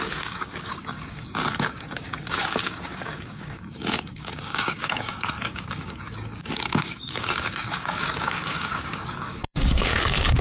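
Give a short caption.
Gym chalk blocks overloaded with cornstarch being squeezed and crumbled by hand, with irregular crunchy crackles and soft powdery squeaks.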